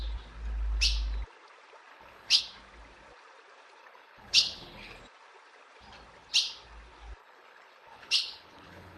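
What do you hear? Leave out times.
Female ultramarine grosbeak (azulão) calling.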